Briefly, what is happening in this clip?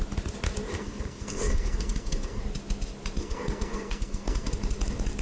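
Hands rubbing and scratching over buzz-cut hair, a dense crackly scratching made of many small sharp clicks, with low muffled thumps as the palms press and slide.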